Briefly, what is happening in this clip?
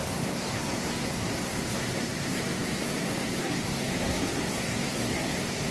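Waterfalls and cascades of a rocky mountain stream rushing steadily over rock.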